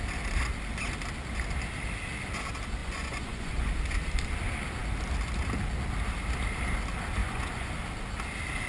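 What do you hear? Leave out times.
Water lapping against the hull of a small inflatable boat, with wind rumbling on the microphone and a few faint ticks.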